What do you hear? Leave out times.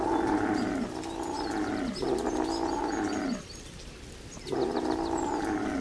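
Bear growling.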